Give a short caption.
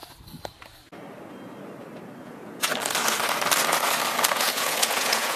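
A car tyre rolling over and crushing a row of waffle ice-cream cones.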